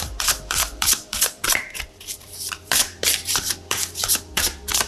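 A tarot deck shuffled by hand, the cards slapping and flicking against each other in quick, even strokes, about four a second.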